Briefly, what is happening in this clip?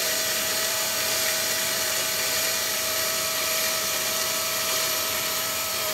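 Small motor in a Red Sea ReefBot running steadily with a whine over a hiss during the RODI water flush of its needle-cleaning cycle.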